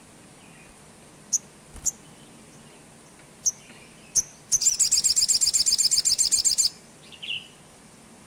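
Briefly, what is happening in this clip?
Male olive-backed sunbird singing.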